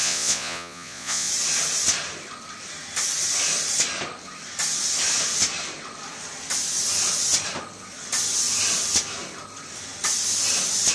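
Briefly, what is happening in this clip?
Air spray guns on an automatic flatbed spray finishing machine hissing in repeated bursts as they spray finish onto MDF cabinet doors.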